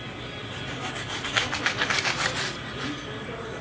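Kitchen knife sawing through a tomato onto a plastic cutting board: faint scraping strokes, with a quick run of them about halfway through.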